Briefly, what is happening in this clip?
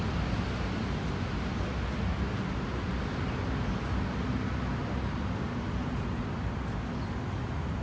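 Steady rumble of city traffic.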